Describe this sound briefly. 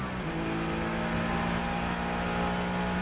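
Race car engine heard from inside the cockpit under hard acceleration. Its pitch climbs with the revs and drops suddenly at each of several upshifts, ending in a long, steady high-rev run.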